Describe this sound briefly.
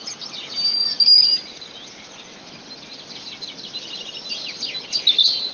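Wild songbirds singing and calling: high chirps, trills and rapid twittering from several birds.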